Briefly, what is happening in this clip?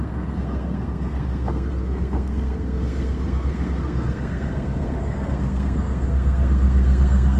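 Freight train with a diesel locomotive running on the yard tracks.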